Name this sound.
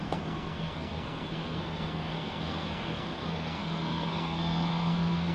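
engine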